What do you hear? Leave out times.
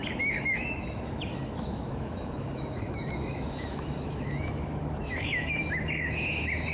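Small songbirds chirping and singing in short, scattered phrases over a steady low hum.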